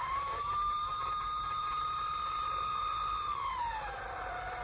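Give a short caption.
Brushless motors of a Diatone GT2-150 mini-quad whining in flight, the pitch swinging up and down with the throttle.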